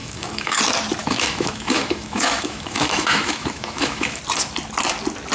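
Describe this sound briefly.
Close-miked eating sounds: a person bites and chews spicy instant ramen noodles and dumplings, with many short wet clicks and smacks throughout.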